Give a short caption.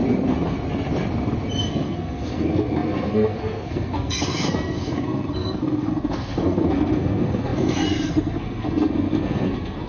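Railhead treatment train passing, hauled by Class 66 diesel locomotives.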